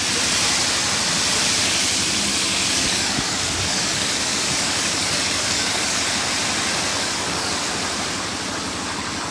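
Water jetting from an open outlet of a fire-hose dividing breeching and splashing across the paving: the line is being flushed and bled of air. The rush eases near the end.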